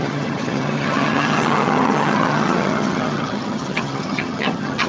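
Steady background hiss that swells and fades over a couple of seconds, then several light, sharp metallic clicks near the end as the differential's spider gears are turned by hand inside the open Ford 7.5-inch axle housing.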